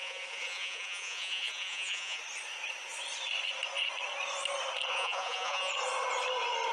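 Mantled howler monkeys howling as a low, even roar that swells near the end, under birds chirping and insects trilling. A few sharp clicks come around the middle.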